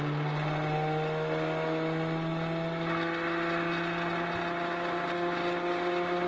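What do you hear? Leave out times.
Stinson L-1's nine-cylinder Lycoming radial engine being started. The starter whines up to a steady pitch.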